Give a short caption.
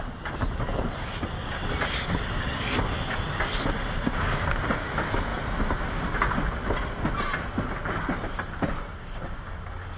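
Replica 4-4-0 steam locomotive and tender rolling slowly past at track level, wheels clicking and clattering over the rails.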